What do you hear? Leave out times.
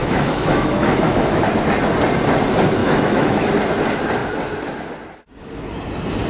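Subway train running on the rails, its wheels clattering over the rail joints with a little wheel squeal.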